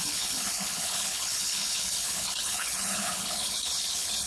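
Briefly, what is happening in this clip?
Weber Q 2200 gas barbecue burning with its lid closed: a steady hiss with a few sharp crackles, grease burning off inside the hot cookbox.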